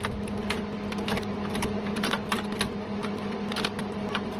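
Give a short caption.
Typing on the full-travel keyboard of a 1976 Wang 2200F minicomputer, sped up into a dense, rapid run of key clicks over a steady low hum.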